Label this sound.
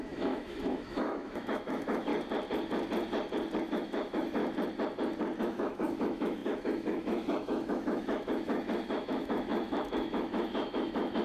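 model locomotive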